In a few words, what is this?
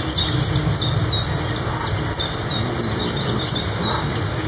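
bird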